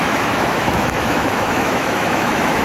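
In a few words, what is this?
river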